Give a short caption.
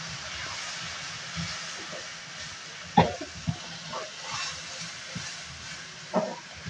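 Chopped tomatoes hitting hot oil in a metal kadai with fried onions.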